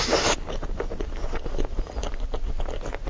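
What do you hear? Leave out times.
Close-up mouth sounds of biting and chewing a soft blueberry towel-roll crepe cake: many short wet clicks and smacks.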